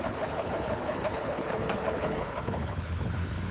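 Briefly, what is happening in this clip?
Crawler bulldozer's diesel engine running under load as its blade pushes gravel, with a whine over the gravel crunch.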